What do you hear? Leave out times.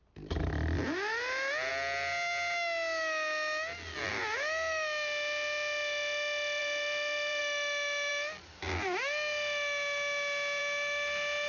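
Electric Bosch drill with a masonry bit boring through a pebble clamped in a vice.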